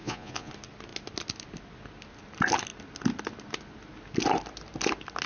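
A plastic tube of clear liquid glue squeezed out into a glass bowl: quiet scattered clicks and crackles from the tube and glue, with a few louder sharp sounds in the second half.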